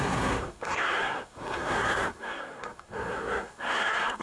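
A person breathing close to the microphone: a run of about six quick breaths at an even pace.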